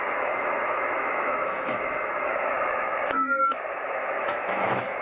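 Kenwood TS-50 HF transceiver's loudspeaker hissing with steady band noise, tuned to 27.600 MHz in lower sideband with no station on the frequency. About three seconds in, the hiss drops out for a moment under a short whistling tone.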